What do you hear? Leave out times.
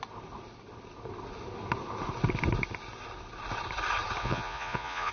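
Skis sliding and scraping over firm snow.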